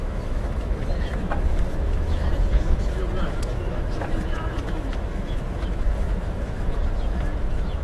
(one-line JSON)
{"title": "Sopot, Poland, pier", "date": "2014-08-14 14:40:00", "description": "on the pier. plane in the air", "latitude": "54.45", "longitude": "18.58", "timezone": "Europe/Warsaw"}